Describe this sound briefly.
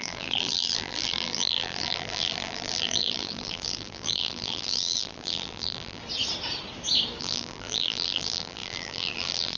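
Small birds chirping and peeping: many short high calls overlap all the way through.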